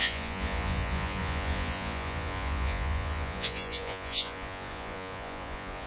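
A metal spoon clinking lightly against a ceramic bowl as a meatball is rolled in breadcrumbs: a couple of clicks near the start and a quick cluster about four seconds in, over a low steady rumble.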